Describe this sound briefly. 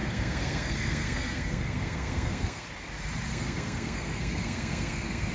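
Wind buffeting the microphone.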